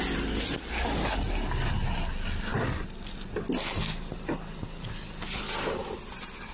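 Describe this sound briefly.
Toyota RAV4's engine running at low revs as it crawls over a rutted dirt slope with its differential e-locker engaged, mixed with scattered short knocks and crunches. The engine fades as the vehicle pulls away.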